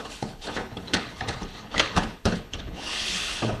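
A sheet of printer paper handled and set into the rear input tray of an HP DeskJet 4155e inkjet printer. Several light taps and clicks of paper and plastic, with a short rustle about three seconds in.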